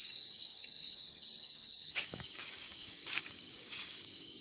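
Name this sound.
cricket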